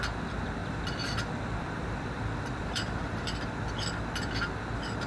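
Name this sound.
food dishes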